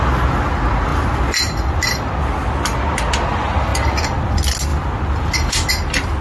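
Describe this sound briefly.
Breaker bar and steel socket clinking on a car wheel's lug nuts as they are loosened: a scatter of short, sharp metallic clicks and knocks.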